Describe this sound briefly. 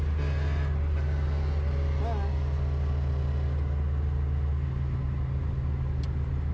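Car engine noise at highway speed, heard from inside a moving car.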